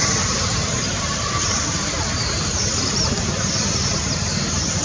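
Steady outdoor background noise: a low rumble under a high hiss, with no distinct sound standing out.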